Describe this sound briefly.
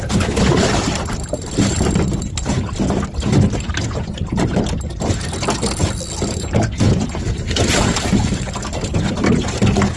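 Water slapping against the hull of a small boat, with irregular knocks and thumps over a constant low rumble.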